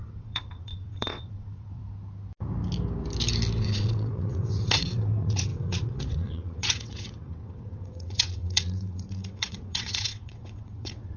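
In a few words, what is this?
airsoft magazine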